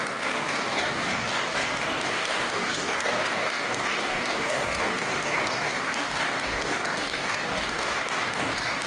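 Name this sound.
applause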